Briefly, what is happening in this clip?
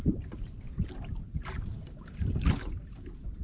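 Wind buffeting the microphone over water lapping against the hull of a small outrigger canoe, with many short, irregular splashes and knocks throughout.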